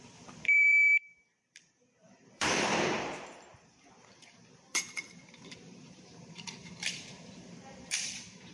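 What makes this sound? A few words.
pistol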